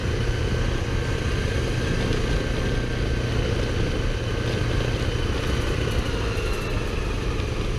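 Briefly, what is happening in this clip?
Motorcycle engine running on the move, its pitch slowly rising and falling with the speed, over a heavy, steady low rumble.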